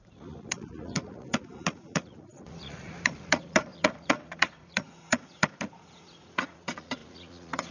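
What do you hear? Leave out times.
Hammer driving 10-penny nails through a ridge vent into the holes of flat roof tiles.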